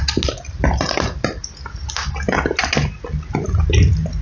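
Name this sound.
cat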